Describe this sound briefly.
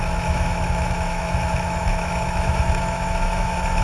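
Suzuki GSX-R sportbike's inline-four engine running at a steady cruising speed, heard close up from the bike itself over a constant rush of noise.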